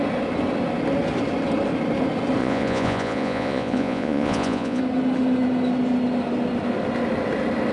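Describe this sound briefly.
Interior sound of a Scania CN113CLL city bus on the move: the engine and drivetrain drone steadily over road noise.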